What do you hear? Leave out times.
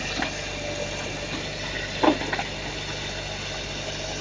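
Tractor-driven Hakki Pilke 2X firewood processor running steadily with a low hum and a hissing wash, with scattered sharp knocks and clatter as a birch log is fed along the roller infeed deck.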